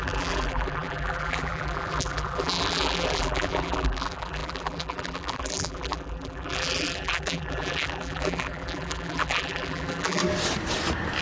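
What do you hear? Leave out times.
IZh Jupiter-5's two-cylinder two-stroke engine idling steadily.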